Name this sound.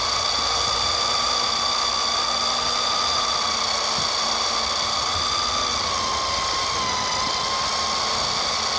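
RC car motor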